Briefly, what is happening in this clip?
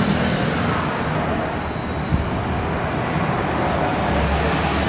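Gut ship's diesel engine running at low speed as the vessel manoeuvres in to berth, a steady low hum under a broad rushing background that swells and eases slowly.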